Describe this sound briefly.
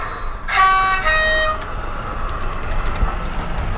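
00-gauge model trains running on the track, the wheels clicking and rattling over the rails, with the locomotives' sound chips playing.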